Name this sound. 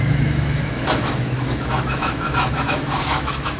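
scraping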